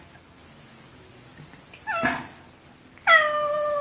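Domestic cat meowing twice: a short meow about one and a half seconds in, then a long drawn-out meow near the end that drops in pitch at its start and then holds steady.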